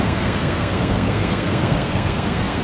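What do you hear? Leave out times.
Steady wind noise, an even rushing hiss with no distinct events.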